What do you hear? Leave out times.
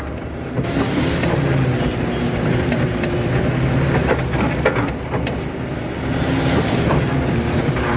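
Kato hydraulic excavator's diesel engine running under load, heard from inside the cab, its pitch rising and falling as the hydraulics work the bucket, digging a tree out of a mud bank by its roots.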